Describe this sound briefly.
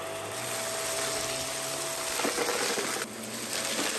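A few handling clicks.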